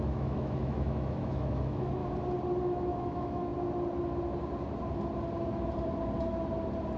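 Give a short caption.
Cabin noise inside a Heuliez GX127 diesel city bus on the move: a steady engine drone with road rumble.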